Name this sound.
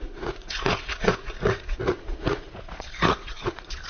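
chewing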